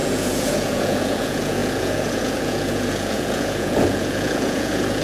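Steady curbside traffic ambience: idling vehicle engines with a low hum, and one brief knock about three and a half seconds in.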